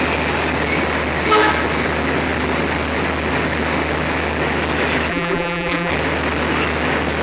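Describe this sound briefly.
Diesel locomotive engine running steadily with a low drone as the locomotive eases up to a coach for coupling.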